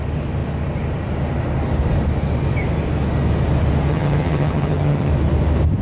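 Heavy truck engine rumbling as a prime mover hauls an oversize load, a low steady drone that grows louder and then drops away suddenly near the end.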